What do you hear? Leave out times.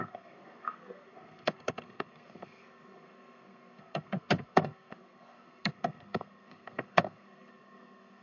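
Typing on a computer keyboard: quick runs of key clicks broken by short pauses. A faint steady hum runs underneath.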